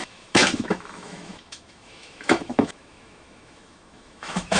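Foil-backed butyl sound-deadening sheets crackling as they are handled and laid out on a board, in three short sharp bursts a couple of seconds apart.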